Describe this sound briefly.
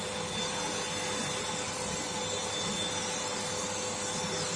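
Black & Decker HVLP400 electric HVLP paint sprayer running steadily while spraying paint: a constant whine over a hiss of air, without a break.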